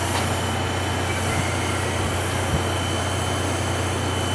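C58-class steam locomotive standing at rest with steam venting from the top of its boiler in a steady hiss, over a low steady hum, with a couple of faint knocks.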